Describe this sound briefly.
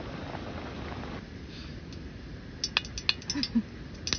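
A pot of doenjang jjigae bubbling at a boil over a portable gas stove burner, a steady hiss.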